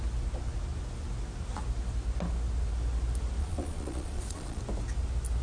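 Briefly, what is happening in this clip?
Scattered light clicks and taps of hard plastic toy pieces as a small plastic tray is fitted into a plastic doll's hand.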